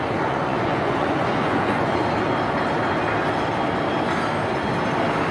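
Electric-furnace charge feeder tipping metal charge into an induction furnace: a loud, steady, dense metallic rattle and rumble without a break.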